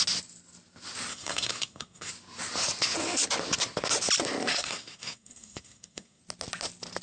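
Irregular rustling and scraping handling noise, louder about two and a half to four and a half seconds in, with brief drop-outs between bursts and a faint steady low hum underneath.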